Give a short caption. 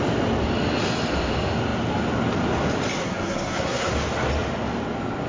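Tobu 50090-series electric train on the rails in a station, a steady rumble of wheels and running gear.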